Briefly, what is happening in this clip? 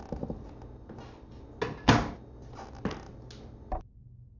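Kitchen handling sounds.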